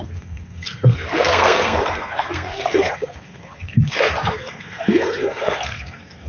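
Water splashing and trickling in bursts from a net packed with small fish hauled up beside the boat, with two dull knocks about one and four seconds in.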